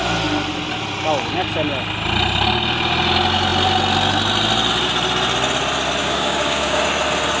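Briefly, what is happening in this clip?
Heavily loaded Chiến Thắng truck's engine labouring up a muddy slope.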